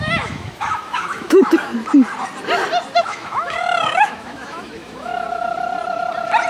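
A dog barking and yipping in short, high, arching yelps at intervals, with a few very loud sharp sounds about one and a half seconds in and a long steady high tone for over a second near the end.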